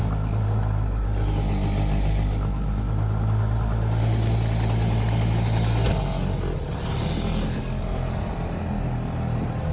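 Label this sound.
outboard motor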